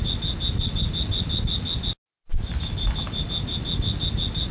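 Insect chirping in a steady, rapid pulse of high-pitched notes, about eight a second, over a low rumble. It breaks off for a moment about two seconds in, then goes on as before.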